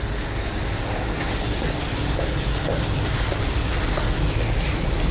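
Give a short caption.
Cooked rice tipped into a hot wok of butter with blended shallot and garlic and stirred with a spatula: a steady sizzle with scattered scrapes and knocks of the spatula on the pan.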